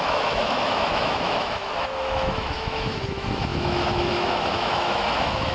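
Small sea waves washing onto a shingle beach, with steady wind buffeting the microphone.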